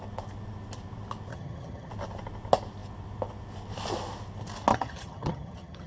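Fingers picking and scratching at a cardboard parcel's packing tape and plastic strapping: scattered sharp clicks and taps, with a short plastic crinkle about four seconds in, over a steady low hum.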